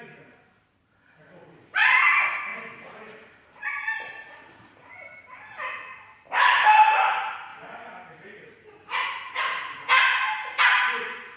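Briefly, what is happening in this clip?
A dog barking and yipping repeatedly in sharp, irregular bursts, each bark echoing in a large hall.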